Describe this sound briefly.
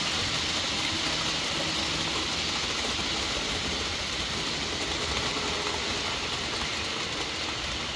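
HO scale model commuter train running on sectional track.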